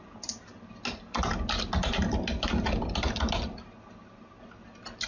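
Computer keyboard typing: a quick run of keystrokes lasting about three seconds, then a couple of lone clicks near the end.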